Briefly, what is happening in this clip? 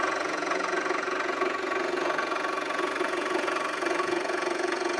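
A scroll saw running and cutting wood.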